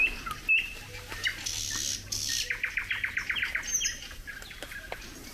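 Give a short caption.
Songbirds singing.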